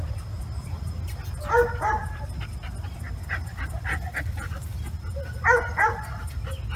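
A dog giving short, high-pitched yips in two quick pairs, about a second in and again about five seconds in.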